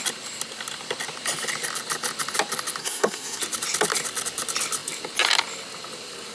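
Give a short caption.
Hand ratchet clicking in quick runs while loosening carburetor mounting nuts, with sharp metallic clinks and clanks of tools on metal in between.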